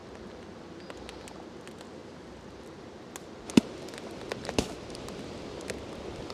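Wood campfire crackling: scattered sharp pops, the loudest about three and a half and four and a half seconds in, over a faint steady hiss.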